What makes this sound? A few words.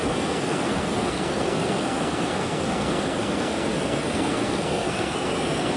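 stream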